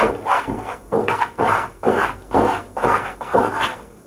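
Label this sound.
wooden spoon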